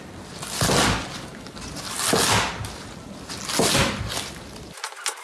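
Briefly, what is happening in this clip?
Chef's knife slicing through a bundle of green onions on a wooden cutting board.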